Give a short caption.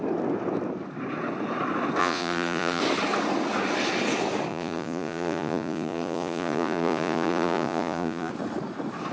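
Engines of BMW cup race cars running as the cars drive through a coned sprint course, heard from trackside.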